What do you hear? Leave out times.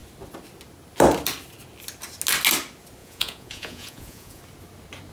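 Art tools handled on a worktable.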